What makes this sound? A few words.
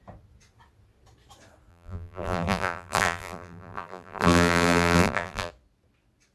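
blender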